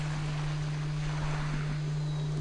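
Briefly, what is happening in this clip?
Gentle water lapping on calm seawater at a rocky shore, a soft swelling wash, over a steady low hum.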